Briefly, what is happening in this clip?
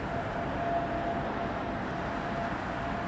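Boeing 787 Dreamliner on final approach, its twin turbofan jet engines running as the airliner comes in low. The rumble grows louder as it nears.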